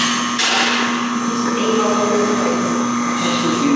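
Steady electrical hum, with one short hiss about half a second in that fades away quickly.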